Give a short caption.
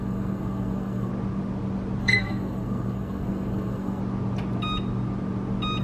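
Microwave oven running with a steady hum.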